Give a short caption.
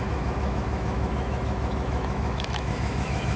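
1957 Ford Thunderbird's rebuilt original 312 Y-block V8 idling steadily, a low even rumble.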